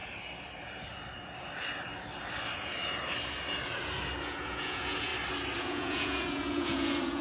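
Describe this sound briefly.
Cessna Citation CJ2+ business jet with two Williams FJ44 turbofan engines, passing low overhead on final approach.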